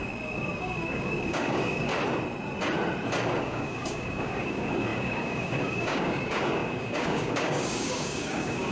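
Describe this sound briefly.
New York City subway train of R160 cars moving along the platform track.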